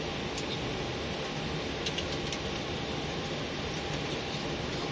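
Steady cockpit rumble of an Airbus airliner rolling on its landing gear after touchdown, engines at idle, as it slows and turns off the runway. A few faint light clicks about two seconds in.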